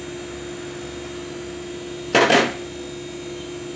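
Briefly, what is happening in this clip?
Kitchen utensils knocking against a mixing bowl: one sharp knock.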